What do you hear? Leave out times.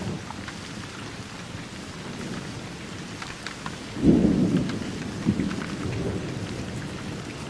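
Steady rain with thunder rumbling several times.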